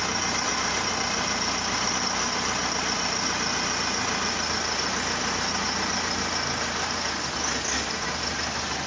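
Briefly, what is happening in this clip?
Long-tail boat engine running steadily under way, with a steady high whine over the engine noise.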